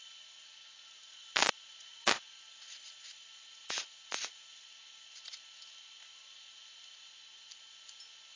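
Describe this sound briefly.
Arc welding tacks on a square steel tube frame: several short, sharp crackling bursts over a steady hiss.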